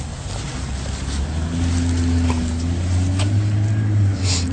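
A motor vehicle's engine hum, low and steady, growing louder as it approaches, with a few faint clicks.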